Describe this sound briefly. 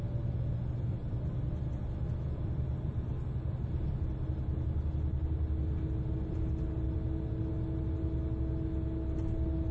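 Scania L94IB bus under way, heard from inside the saloon: the low rumble of its DC9 diesel engine with the whine of its ZF Ecomat 5HP600 automatic gearbox. The whine slides slowly down and back up in pitch.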